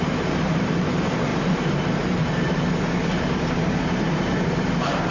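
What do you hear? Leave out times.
Engine of a three-axle double-decker city bus running with a steady low hum as the bus pulls slowly through a turn.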